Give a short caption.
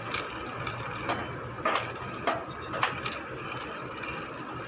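Electric hoist of a suspended working platform running steadily with a constant whine, as the platform is lowered on its wire ropes through the fall-arrestor safety lock.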